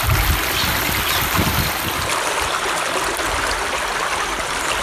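Shallow stream running over rocks, a steady babbling rush of water. Some low rumbles come and go in the first couple of seconds.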